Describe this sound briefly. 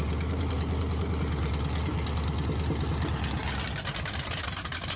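Small-block Chevy V8, a 350 bored out to 361 cubic inches, fired up for a test run.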